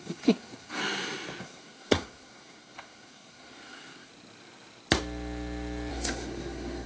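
A few light clicks and a brief rustle, then a sharp click about five seconds in, after which the stereo system's speakers give off a steady mains hum (60-cycle buzz).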